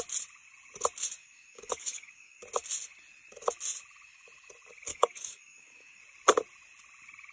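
A frog croaking over and over, roughly once a second, with the loudest croak shortly before the end. Behind it runs a steady trilling chorus of insects.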